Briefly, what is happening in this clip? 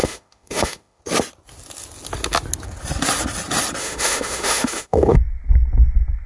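Kitchen-knife work on a wooden cutting board.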